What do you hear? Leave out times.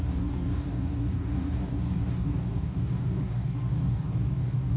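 Chevrolet Camaro Z28's V8 engine idling steadily at the exhaust.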